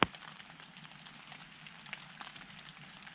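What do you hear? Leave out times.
Light rain mixed with snow falling on dry fallen leaves: irregular sharp ticks, a few louder ones, over a faint hiss.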